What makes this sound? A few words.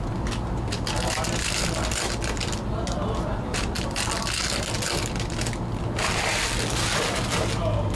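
foil wrapper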